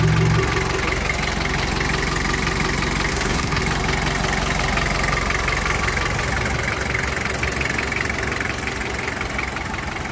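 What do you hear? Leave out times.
Daihatsu Rocky F75's diesel engine idling with a knocking diesel clatter, its oil filler cap off for a blow-by check.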